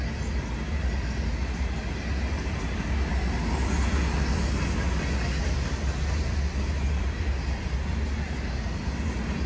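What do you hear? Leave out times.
CSX freight train's open-top hopper cars rolling past on the rails: a steady, continuous rumble of wheels on track, heaviest in the deep low end.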